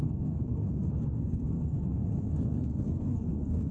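Airbus A330-300 on its takeoff roll, heard inside the cabin: a loud, steady low rumble of the jet engines and wheels on the runway.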